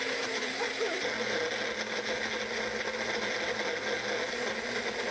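Magic Bullet personal blender running steadily as it blends a batch. Its motor note drops slightly about a second in.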